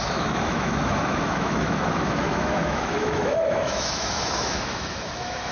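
A small creek running steadily through a narrow rock chute and spilling into a pool. About three and a half seconds in there is one short rising hoot-like tone.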